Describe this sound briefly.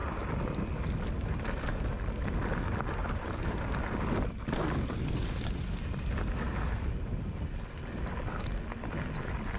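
Wind buffeting the microphone over the rumble and rattle of a Nukeproof Scout hardtail mountain bike riding a rocky, rooty trail.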